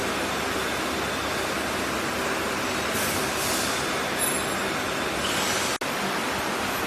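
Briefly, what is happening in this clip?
Steady noise of factory machinery.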